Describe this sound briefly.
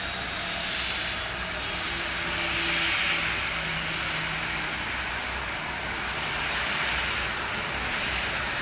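Boeing 737's jet engines running at idle, a steady high whine over a hiss, as the airliner taxis in and stops at its stand.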